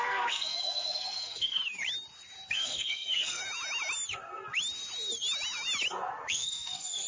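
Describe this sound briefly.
Shrill whistling blown over and over, about seven long whistles in a row.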